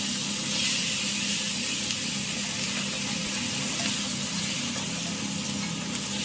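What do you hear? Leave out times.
Beef steaks sizzling as they sear in oil in a cast-iron skillet.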